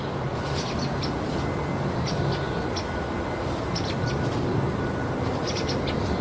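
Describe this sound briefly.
Small birds chirping.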